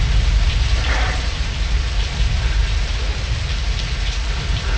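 Steady rain falling, over a low steady rumble.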